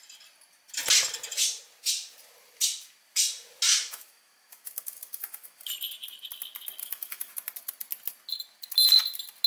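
A budgerigar's cage toys rattling and clicking: a few separate rattles, then a fast run of sharp clicks. A small bell rings near the end.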